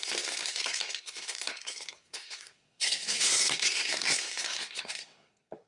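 Many small plastic building bricks clattering and rattling onto a hard surface in two dense bursts of a few seconds each, then a couple of single clicks.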